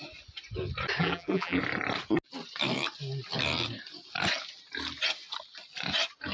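Pigs grunting in quick, irregular short bursts as two of them scuffle and bite at each other.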